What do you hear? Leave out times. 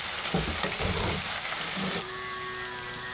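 Batter-coated cauliflower florets deep-frying in hot oil: steady sizzling and crackling as a fresh batch goes into the pan.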